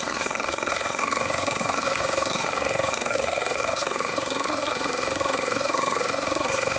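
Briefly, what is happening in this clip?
Mamod SP1 toy steam engine running smoothly on live steam, a continuous even whirring with several steady tones.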